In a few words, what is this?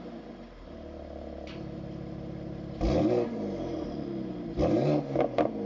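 car engine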